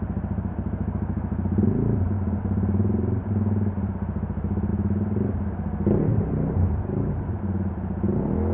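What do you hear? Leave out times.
Dual-sport motorcycle engine running and revving in bursts as the bike is walked through a river with its rear wheel spinning in the water.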